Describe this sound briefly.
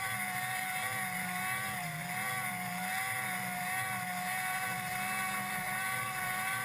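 Snowmobile engine running hard, its pitch rising and falling again and again as the rider works the throttle.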